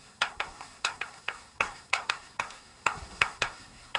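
Chalk writing on a chalkboard: an irregular run of short taps and scratches, several a second, as letters are drawn. A few strokes about three seconds in land with a duller knock.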